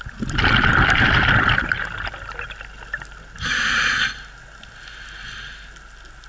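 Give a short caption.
Scuba diver's breathing heard underwater through a regulator.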